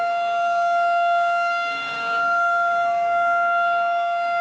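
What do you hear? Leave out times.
Federal Signal 2001-SRNB electromechanical outdoor warning siren sounding a steady single-pitch alert tone, its loudness swelling and dipping gently as the rotating horn sweeps around.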